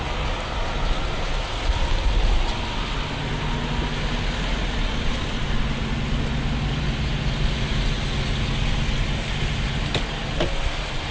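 Steady drone of idling semi-trucks in a parked row, with a low engine hum that steadies about three and a half seconds in. Two sharp clicks come close together near the end.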